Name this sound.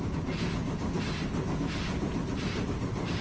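steam train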